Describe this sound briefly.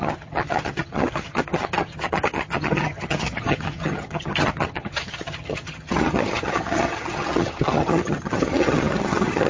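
Plastic scraper dragged in short, irregular strokes across an oak tabletop, scraping off old finish softened by chemical stripper.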